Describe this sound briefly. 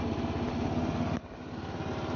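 Husqvarna Rider 970 ride-on mower engine running steadily as the cutting deck is lowered and raised and the blades engaged.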